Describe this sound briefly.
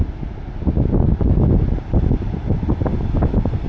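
Wind buffeting the microphone in heavy gusts over the steady wash of breaking ocean surf.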